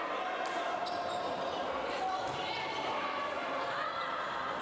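Handball bouncing on the hard floor of a sports hall with a few sharp knocks, the clearest about half a second in, under shouts from players and onlookers.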